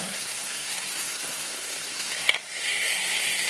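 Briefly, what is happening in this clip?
Clockwork wind-up hopping toys running on carpet, several spring motors whirring with a fast ratcheting buzz.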